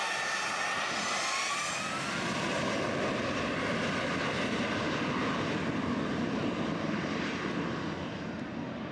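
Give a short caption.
Boeing 737-800's CFM56-7B turbofan engines running with a steady whine as the jet rolls along the runway.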